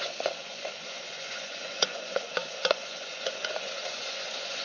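Onions and blusher mushrooms frying in butter in a camping pot on a gas stove, with a steady sizzle. A wooden spoon stirring them clicks against the pot about ten times, most often in the first four seconds.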